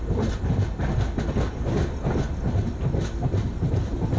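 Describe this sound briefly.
Express train running along a station platform, its wheels clattering steadily over the rail joints under a continuous low rumble.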